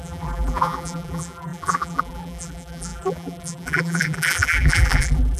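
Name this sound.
insect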